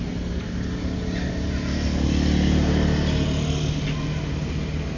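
A motor vehicle's engine humming steadily, growing louder to a peak about halfway through and then fading as it passes.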